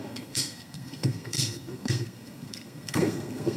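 Light clicks and ticks of a Hot Wheels 5 Alarm toy fire truck (plastic body, metal base) being handled in the fingers, its plastic ladder being worked: five or six sharp ticks, spaced irregularly. About three seconds in comes a duller knock as the truck is set down on the mat.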